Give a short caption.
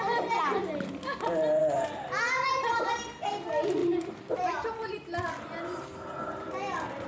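Children's excited, high-pitched voices and calls.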